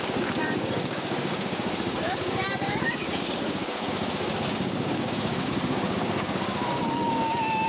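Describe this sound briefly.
Miniature 7½-inch gauge train running, its riding cars giving a steady, rapid rattle on the track.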